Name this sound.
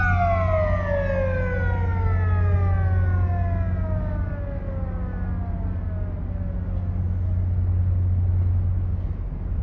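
motor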